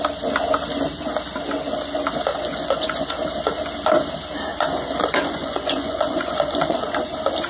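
Wooden spoon stirring melted sugar in a metal pot, knocking and scraping against the pot's sides and bottom in quick, irregular clicks, with a sharper knock about four seconds in and again about five seconds in. The sugar has fully melted into a runny caramel.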